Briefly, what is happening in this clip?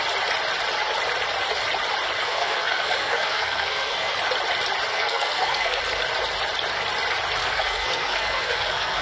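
Waterfall: a steady, unbroken rush of falling water, bright and hissy with little deep rumble.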